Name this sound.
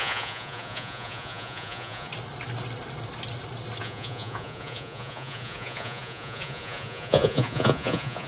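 frying food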